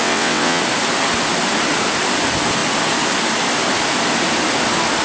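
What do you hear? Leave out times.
Steady rush of water as the water-balanced cliff railway car empties its ballast tank at the bottom station, lightening the car so it can be drawn up the cliff.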